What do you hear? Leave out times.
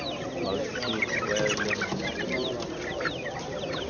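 Caged chicks peeping continuously in many quick, falling high chirps, over the clucking of hens.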